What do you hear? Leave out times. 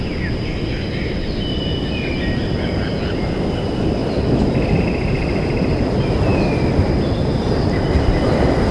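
Outdoor ambience.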